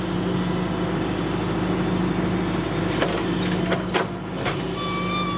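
John Deere 310SE backhoe's diesel engine running steadily while the boom moves the homemade splitter attachment, with a few sharp clanks partway through. A high, steady whine starts about four and a half seconds in.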